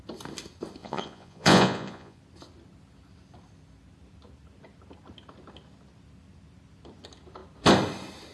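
A door being worked: a knock and a run of latch and handle clicks, a heavy thud about one and a half seconds in, faint clicks, then another heavy thud about seven and a half seconds in.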